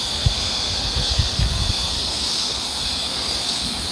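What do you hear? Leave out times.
Cicadas singing in a continuous chorus, a steady high shimmering buzz, with occasional low bumps on the microphone.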